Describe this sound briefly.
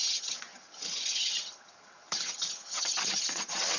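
Ice-shield roofing membrane being handled on the ground: bursts of rustling and scraping.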